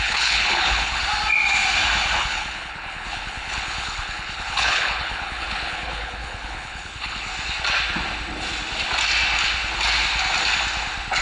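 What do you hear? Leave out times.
Ice hockey play in a rink: about six sharp clacks of sticks and puck over the steady hiss of the rink, with a few short shouts from players.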